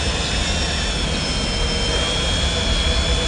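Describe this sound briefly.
Quadcopter's electric motors and propellers whining steadily as it flies under autopilot, a thin high hum that wavers slightly in pitch.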